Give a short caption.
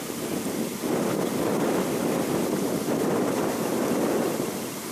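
Wind gusting over a camcorder microphone fitted with a furry windjammer.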